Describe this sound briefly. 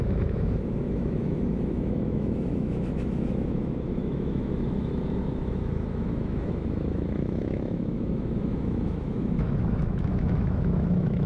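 Motor scooter engine running and wind rushing over an action camera mounted on the handlebars while riding in traffic.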